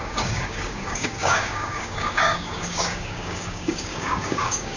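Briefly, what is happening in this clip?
Dogs play-wrestling: short whining cries and yips, with scuffling and pawing on the dog bed and carpet.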